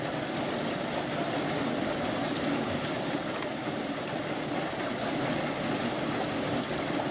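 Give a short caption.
Steady rush of flowing water.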